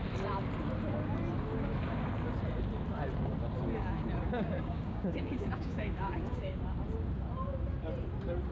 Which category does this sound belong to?
Soundscapes > Urban